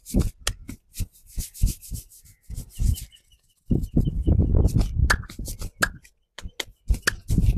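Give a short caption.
Hand head massage: fingers rubbing and scrubbing through a man's hair and hands slapping and tapping his scalp in a fast run of sharp taps.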